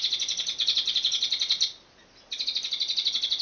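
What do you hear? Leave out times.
Lovebird's long 'ngekek' chatter.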